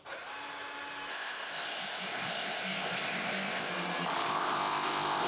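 Cordless drill driving a screw through a metal hinge into the wooden hive lid: a steady motor whine for about four seconds, getting louder for its last second or so as the screw seats, then stopping suddenly.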